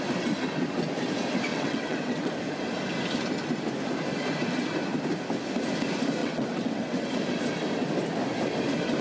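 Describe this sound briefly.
A CSX coal train's hopper cars rolling past close by, steel wheels clacking on the rails, with a faint high squeal.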